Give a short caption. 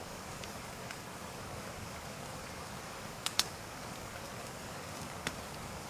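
Outdoor forest ambience: a steady background hiss with scattered sharp taps and clicks.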